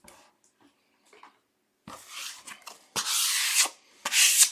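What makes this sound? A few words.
wrapper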